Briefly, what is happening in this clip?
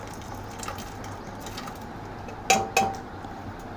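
Steel ladle stirring boiled kidney beans and their cooking liquid in an open pressure cooker: soft sloshing.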